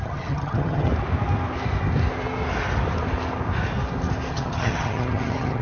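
Low, uneven rumble of wind and handling on a hand-held phone microphone while walking outdoors, with a faint steady hum starting about a second in.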